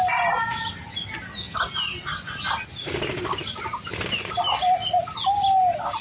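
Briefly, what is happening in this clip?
Birds calling.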